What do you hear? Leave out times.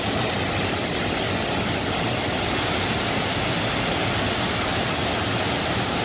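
Waterfall plunging into a deep pool: a steady rush of falling water.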